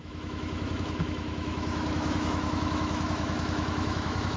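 Side-by-side UTV's engine running steadily with even firing pulses, swelling over about the first second.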